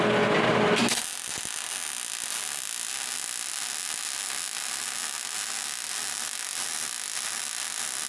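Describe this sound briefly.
MIG welder arc crackling as a weld bead is laid on steel checker plate.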